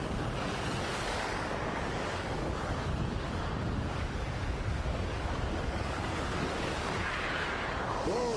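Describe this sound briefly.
Sea waves surging and breaking over jetty rocks, a steady rushing wash of surf, with wind buffeting the microphone.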